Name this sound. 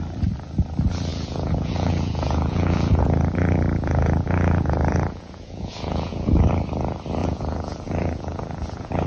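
cat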